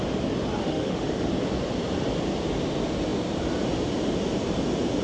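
Steady rushing of wind across the microphone while riding an e-bike, with no separate events.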